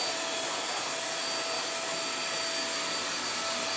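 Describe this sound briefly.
Household vacuum cleaner running steadily: a rush of air with a constant high motor whine over it.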